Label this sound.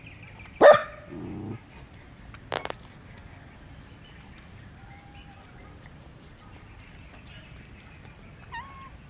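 dog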